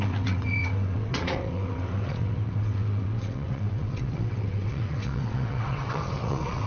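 An engine running steadily at a low idle, with scattered light metallic clicks and knocks over it.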